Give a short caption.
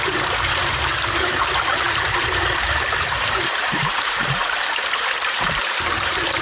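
Steady rush of flowing water, like a small stream or field ditch running, with no other event standing out.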